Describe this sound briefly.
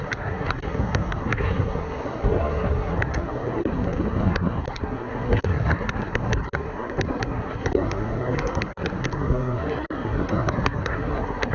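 Mountain bike ridden over rough ground: tyres running with constant rattling and many sharp knocks from the bike.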